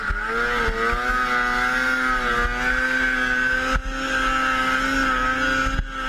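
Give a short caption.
600-class racing snowmobile engine held at high, steady revs as the sled skims across open water, its pitch dropping and climbing back several times as the throttle eases and opens again. Wind buffets the helmet-mounted microphone throughout.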